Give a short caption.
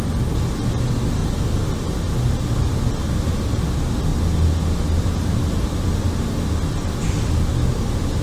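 A steady low background rumble that never changes, with no other sounds.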